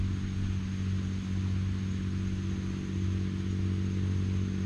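A steady low motor hum with a faint, thin high whine above it.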